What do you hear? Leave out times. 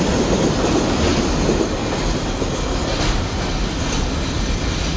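Freight train container wagons rolling past, their wheels rumbling and clacking over the rail joints.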